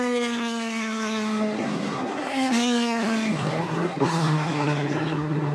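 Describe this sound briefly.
Race car engines revving hard and accelerating through the gears, the pitch climbing and dropping sharply at each change, beginning with a classic open-wheel single-seater race car passing.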